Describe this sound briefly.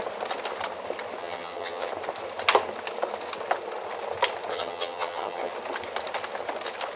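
Wood logs burning in an open fireplace.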